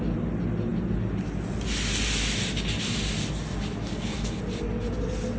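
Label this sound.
paper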